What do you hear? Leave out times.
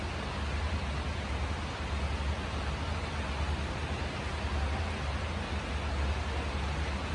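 Steady rain drumming on a tin roof, an even hiss with no breaks, over a low rumble.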